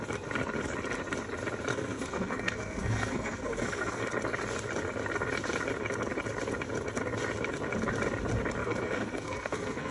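Pot of cabbage soup with tomato-chile sauce and water heating on the stove: steady bubbling and crackling of the simmering liquid over a steady hum.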